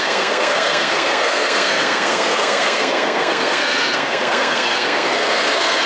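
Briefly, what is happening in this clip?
Freight cars of a long Florida East Coast Railway train rolling past, their steel wheels clacking over the rail joints in a steady repeating rhythm under a continuous rumble, with a high wheel squeal over it.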